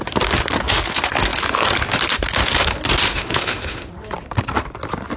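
Wrapping on a trading-card box crinkling and tearing in quick, dense crackles as the box is unwrapped, thinning out about three and a half seconds in.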